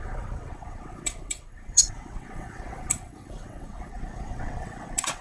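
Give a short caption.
Computer mouse buttons clicking, sharp and irregular, singly and in quick runs of two to four, over a steady low hum.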